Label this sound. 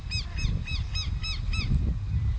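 lapwing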